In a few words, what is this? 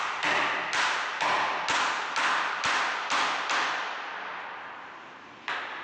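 hammer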